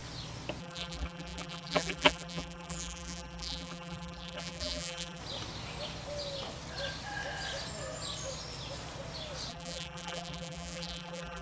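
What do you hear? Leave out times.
Birds chirping and calling throughout, over a steady low hum.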